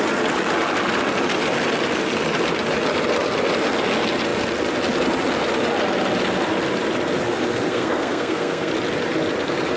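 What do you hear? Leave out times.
Tinplate toy trains running on a metal-track layout: a steady whirr of small locomotive motors with the rattle of wheels on tin rails.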